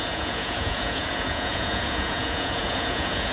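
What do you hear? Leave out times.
Small motor spinning a wooden bead on a steel spindle while sandpaper is pressed against the turning bead to smooth and polish it.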